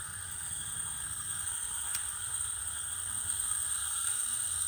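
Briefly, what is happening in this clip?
Steady hiss of hot air blowing from a hot air rework station's Quadra-Flow nozzle, set to about 12–13 psi, onto a surface-mount chip to reflow its solder.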